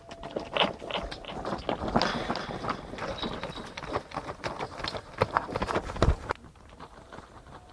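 Footsteps of several people walking on loose stones and gravel, an irregular run of scrapes and clicks of rock under shoes. The steps are louder at first and grow fainter about two-thirds of the way through.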